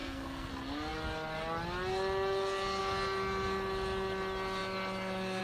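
Irvine 53 two-stroke glow engine of a radio-controlled Pilatus PC-9 model plane in flight, its pitch rising about half a second in and then holding steady.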